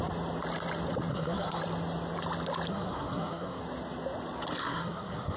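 Small pops and light splashes of fish feeding at the water surface, scattered in a few clusters, over a steady low hum.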